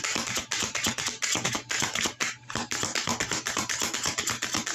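A deck of tarot cards being shuffled by hand: a fast, dense run of clicks and flutters that goes on without a break.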